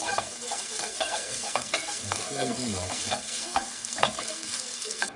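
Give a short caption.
Imitation crab sticks and onion sizzling as they fry in oil in a wok.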